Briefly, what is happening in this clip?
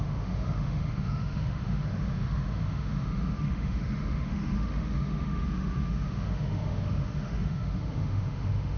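Steady rush of airflow over the cockpit canopy of an ASK 21 glider in a fast descent, with a faint steady high tone running under it.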